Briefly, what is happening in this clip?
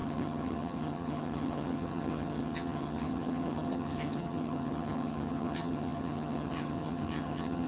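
Steady mechanical hum made of a few constant tones over even noise.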